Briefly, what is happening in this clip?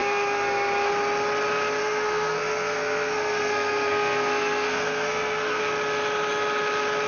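RC helicopter's motor and rotor heard from a camera mounted on the helicopter in flight.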